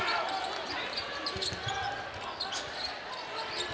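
Arena sound of a basketball game in play: a ball being dribbled on the hardwood court, with several separate thumps, over the murmur of crowd voices.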